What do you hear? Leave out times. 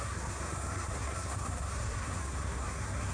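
Steady low rumble with a hiss over it from a train standing at the platform, its locomotive idling.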